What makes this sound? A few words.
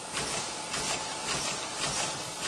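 production machine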